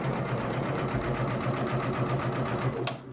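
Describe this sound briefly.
Janome MB4 four-needle embroidery machine stitching a design onto a shirt: a rapid, even stitching rhythm over a steady motor hum.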